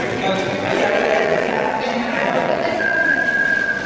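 Indistinct voices of people talking in a large hall. About three seconds in, a steady high whistle-like tone starts and holds without changing pitch.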